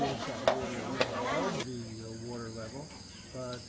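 Crowd chatter at an outdoor market, with two sharp clicks. Just under two seconds in, the sound changes abruptly to steady high insect chirring, with a few voices over it.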